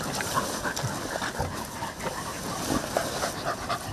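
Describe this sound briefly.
Hunting dogs panting hard, out of breath from chasing and catching a rabbit.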